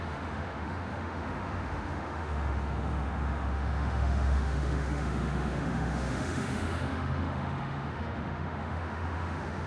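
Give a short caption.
Road traffic on a city street.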